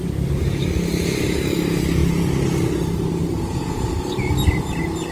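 Diesel-electric locomotive of Express 84 (CRRC Qishuyan, QSY class) running as the train pulls away from the station. It is a steady low engine note that swells about a second in and eases off toward the end.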